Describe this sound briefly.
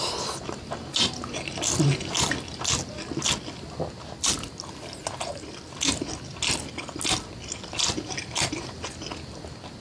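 Eating sounds from a hand mixing rice and egg curry on a stainless steel plate.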